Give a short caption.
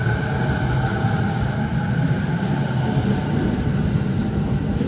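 JR 209 series electric train accelerating away from the platform: a steady motor whine over the rumble of the wheels.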